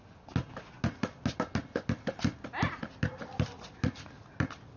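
Basketball being dribbled on a concrete driveway: a run of bounces that quickens to about five a second, low and fast, then slows near the end.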